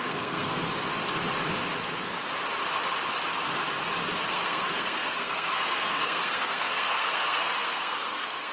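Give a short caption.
Heavy rain falling steadily.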